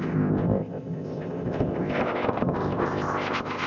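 Wind buffeting a phone's microphone outdoors, a steady rushing noise, with the voices of people walking by mixed in.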